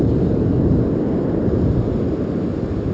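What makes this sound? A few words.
wind noise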